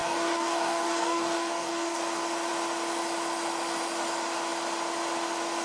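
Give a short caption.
Abrasive blast cabinet in use, its nozzle blasting rust off a metal toy horse body: a steady hiss of air and grit over a constant hum.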